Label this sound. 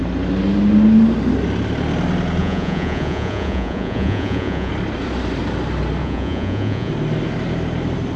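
car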